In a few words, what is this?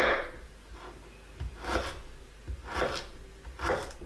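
knife chopping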